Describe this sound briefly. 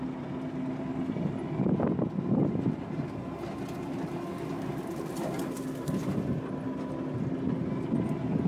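1942 Dodge WC21 weapons carrier's flathead straight-six engine running steadily under load as the truck drives slowly over rough ground, with the body rattling.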